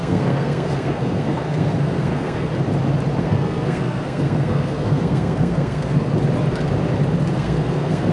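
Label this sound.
city noise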